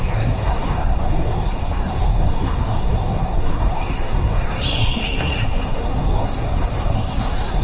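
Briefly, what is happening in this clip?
Wild turkey hen putting, with short calls over a low steady rumble.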